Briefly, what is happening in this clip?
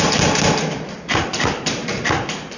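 Footsteps on a hard floor with equipment clicking and knocking.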